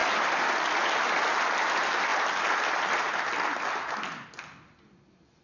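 Snooker audience applauding a successful shot. The clapping dies away quickly about four seconds in.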